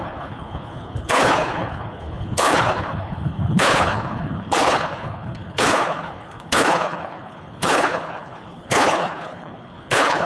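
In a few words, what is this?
pistol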